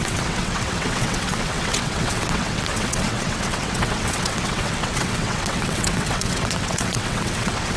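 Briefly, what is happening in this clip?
Steady rain falling, mixed with the scattered sharp crackles of a wood fire.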